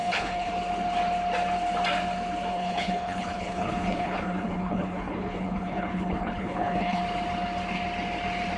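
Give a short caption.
Fire truck's engine and pump running steadily under a constant high whine.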